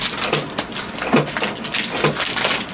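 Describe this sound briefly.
Ink cartridge packaging crinkling and tearing as it is pulled off by hand: a rapid, irregular run of crackles and small snaps.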